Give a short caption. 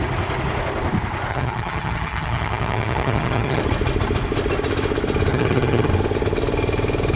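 Honda GX340 single-cylinder engine running steadily.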